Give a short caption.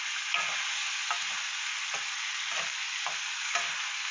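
Small octopus and vegetables in red pepper seasoning sizzling in a frying pan as they are stir-fried with a wooden spatula and spoon: a steady frying hiss with frequent soft knocks and scrapes of wood against the pan.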